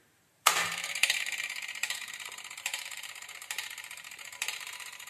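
Orbis T-11 analog staircase timer switched on: a sharp click about half a second in as its solenoid pulls in, then the pendulum escapement ticking rapidly as the off-delay runs. The owner says the mechanism's sound is abnormal and its pendulum isn't swinging properly.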